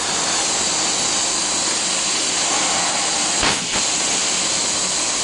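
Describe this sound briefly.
Fiber laser cutting machine cutting sheet metal.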